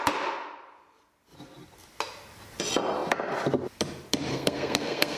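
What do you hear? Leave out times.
Rapid hammering of nails into a wooden birdhouse roof, a series of sharp knocks, broken by a brief pause.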